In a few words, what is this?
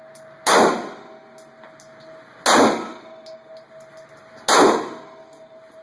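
pistol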